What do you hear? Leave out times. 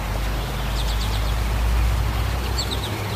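Outdoor garden ambience: a steady low rumble.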